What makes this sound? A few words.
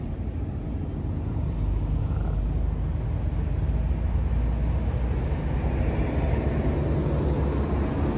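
bus engine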